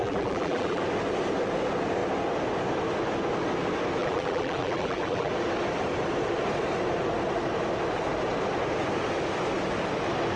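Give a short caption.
Freight train passing: a steady rumble of multilevel autorack cars rolling by on the rails.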